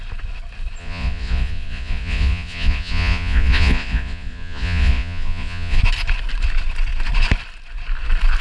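Mountain bike riding down a rocky trail: tyres crunching over stones and the bike rattling, with several sharp knocks as it hits rocks, over a constant low rumble.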